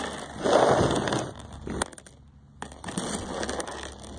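Small pebbles crunching and scraping on a plastic playground slide as a toddler handles them. The noise comes in two stretches of about two seconds each, with a short pause between.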